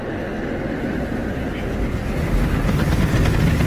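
Ryko Rocket car wash tunnel machinery heard from inside the car: a steady rumble and hiss of spraying water and wash equipment that grows gradually louder.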